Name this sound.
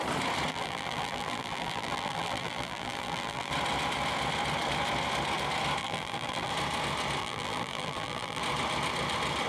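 lathe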